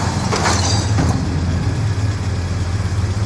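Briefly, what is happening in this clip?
Off-road vehicle engine running steadily as it drives along a rough forest track.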